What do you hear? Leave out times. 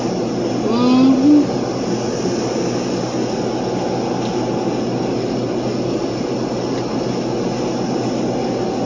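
Steady mechanical room hum and hiss.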